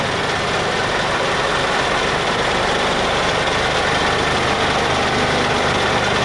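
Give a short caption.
Scania P400 tipper's six-cylinder diesel engine running steadily while the hydraulic ram raises the steel tipper body.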